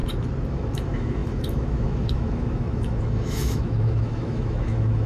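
A milkshake being sipped through a metal straw, with a few small mouth clicks and one short hiss about halfway through. Under it runs a steady low outdoor rumble.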